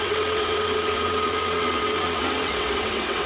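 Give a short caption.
CNC-converted G0704 milling machine cutting round aluminium stock with an end mill during an adaptive roughing pass: the spindle runs with a steady whine over the cut, and a steady hiss from the nozzle blows chips away.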